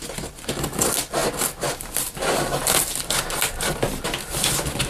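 Scissors cutting through thick packing tape along the seam of a large cardboard box: an irregular string of sharp snips, with the tape and cardboard crackling.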